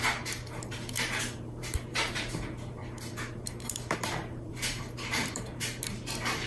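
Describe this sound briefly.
Plastic K'nex rods and connectors clicking and snapping together as they are handled and fitted by hand: sharp clicks at irregular intervals, over a faint steady low hum.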